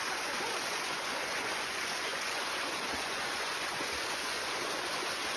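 Shallow water rushing steadily down a sloping limestone waterfall cascade.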